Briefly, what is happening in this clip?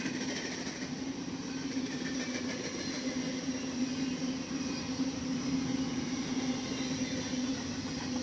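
Freight train of intermodal well cars rolling past: a steady rumble of steel wheels on the rails.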